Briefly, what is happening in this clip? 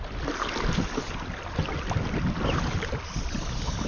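Running river water with a low rumble of wind on the microphone and small splashes and ticks.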